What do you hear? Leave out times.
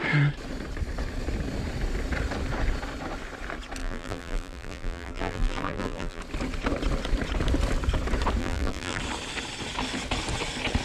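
Full-suspension mountain bike descending a steep, dusty, rocky dirt trail: tyres rolling and crunching over dirt and stones, with the bike's chain and parts rattling and clattering over the bumps.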